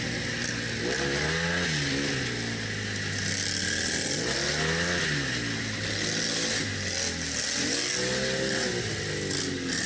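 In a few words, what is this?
ATV engine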